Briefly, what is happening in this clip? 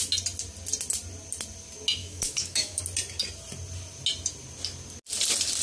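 Egg-dipped bread slices shallow-frying in hot oil in a pan, sizzling with many scattered pops and crackles.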